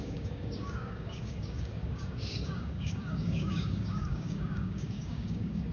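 A bird calling in a quick run of short chirping notes over a steady low background rumble, with scattered sharp clicks.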